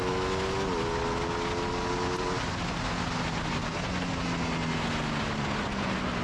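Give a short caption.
Ducati Panigale V2's 955 cc Superquadro V-twin at racing speed.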